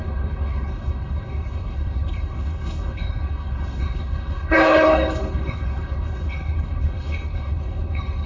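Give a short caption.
An approaching train's air horn sounds three blasts for a grade crossing.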